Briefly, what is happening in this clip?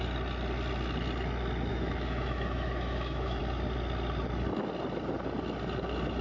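Truck-mounted borewell drilling rig running: a loud, steady engine and machinery drone with a constant hum.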